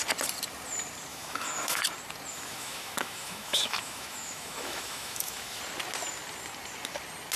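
Metal knife and fork cutting through bacon and egg cooked in a brown paper bag, with a handful of sharp clicks and scrapes of the cutlery spread through it.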